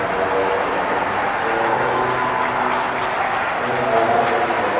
Redland, Bristol, UK - “Clap for Carers”
A social-media inspired event designed to encourage those working to support the elderly or ill during the Covid-19 pandemic in March 2020. Someone suggested that, at 8.00pm on 27th March, everyone should show their appreciation by cheering or clapping from their windows. The suggestion went viral online, and this was the result. This was recorded from a back garden and I think most people were cheering from their front windows, so the sound isn’t as clear as it should be. Recorded on a Zoom H1n.